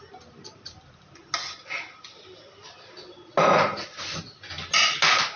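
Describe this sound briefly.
Kitchen utensils and dishes clinking and clattering.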